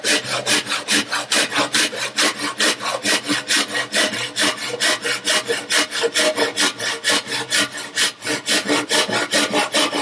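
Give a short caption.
General-purpose handsaw rip-cutting a pine board along the grain, in a steady rhythm of rasping back-and-forth strokes.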